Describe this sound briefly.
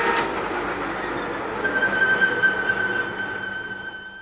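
Industrial lathe turning brass.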